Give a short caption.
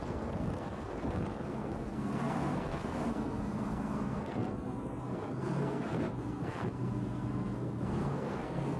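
An engine running.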